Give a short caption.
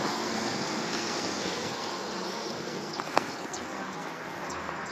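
Wind noise on the microphone outdoors.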